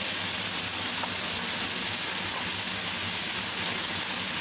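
Loud, steady hiss of water poured from a metal pitcher onto a hot teppanyaki griddle, boiling off into a cloud of steam.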